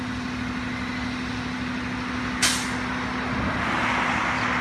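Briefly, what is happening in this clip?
Diesel front-load garbage truck engine running.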